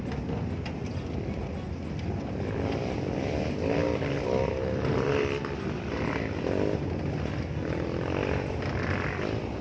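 Steady vehicle engine and road rumble heard from the open bed of a moving pickup truck, with a wavering pitched sound over it from about three seconds in.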